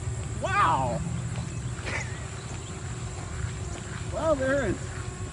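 A man's voice making two short wordless exclamations, one falling in pitch about half a second in and one rising and falling near the end, over a steady low background rumble.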